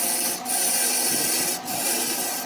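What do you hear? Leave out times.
A turning tool cutting into a spinning laminated wood blank on a wood lathe: a steady scraping hiss over the lathe's low hum.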